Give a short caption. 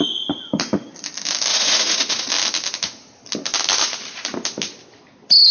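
Consumer fireworks going off.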